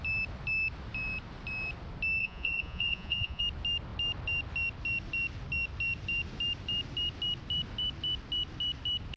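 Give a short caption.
Paragliding variometer giving its climb tone.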